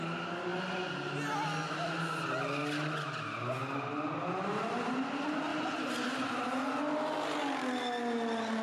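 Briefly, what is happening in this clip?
Car engine revving hard at high rpm while its tyres spin and squeal in a burnout.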